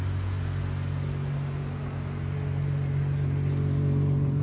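Ferrari 812 Competizione's naturally aspirated V12 running at low revs as the car rolls slowly past. It makes a steady low drone that swells a little about three and a half seconds in.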